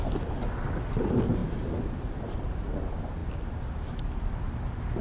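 Crickets chirping in a steady, high-pitched chorus, with a low rumble underneath.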